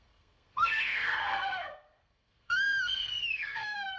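A woman screaming twice, two long high cries that each fall in pitch, the second starting about a second after the first ends and trailing off lower.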